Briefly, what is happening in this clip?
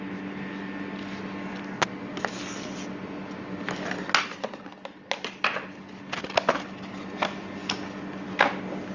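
Cardboard phone box and plastic wrap being handled.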